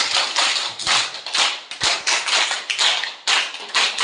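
A roomful of people applauding, hand claps merging into a pulsing patter of roughly four beats a second.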